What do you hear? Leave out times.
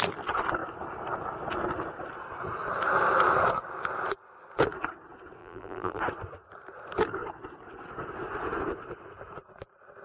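Breaking surf and churning seawater heard through a waterproof camera's built-in microphone at and below the waterline.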